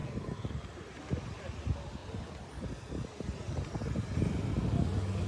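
Car-show parking-lot ambience: distant voices and a car engine running, with wind rumbling on the phone's microphone. A steady low engine hum comes up about three-quarters of the way in.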